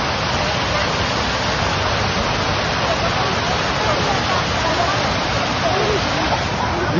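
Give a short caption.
Large park fountain with tall jets falling into its basin, a steady, dense rush of splashing water. Voices of people around it are faintly mixed in.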